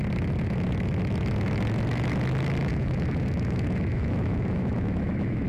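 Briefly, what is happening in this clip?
Motorcycle engine running at road speed, its pitch rising and falling with the throttle, with steady wind noise over the microphone.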